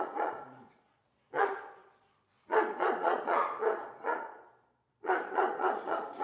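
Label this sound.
dog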